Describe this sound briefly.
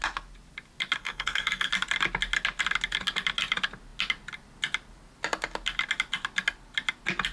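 Continuous typing on a KBDfans Tofu60 aluminum-case 60% keyboard with stock Gateron Red linear switches, GMK keycaps and lubed, clipped screw-in stabilizers.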